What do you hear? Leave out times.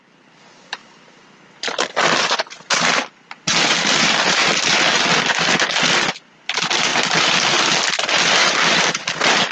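Plastic packaging crinkling and rustling as it is handled and rummaged through, in several long stretches with short pauses between them.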